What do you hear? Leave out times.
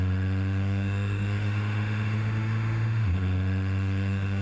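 KTM 990 SMR's V-twin engine under way on the road, its pitch drifting up and down through each gear and dropping sharply at several gear changes.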